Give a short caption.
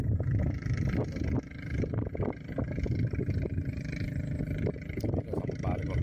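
A boat engine running at a steady speed.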